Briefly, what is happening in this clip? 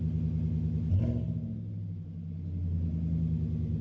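A 2021 GMC Sierra's 5.3-litre V8 idles through a MagnaFlow cat-back dual exhaust with straight rear-exit pipes.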